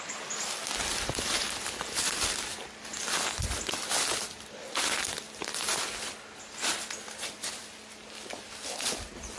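Footsteps on dry fallen leaves and twigs on a forest floor: an uneven series of rustling steps that grows quieter near the end.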